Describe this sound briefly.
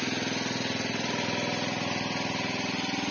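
A small engine aboard a fishing boat running steadily, its even hum unchanged throughout.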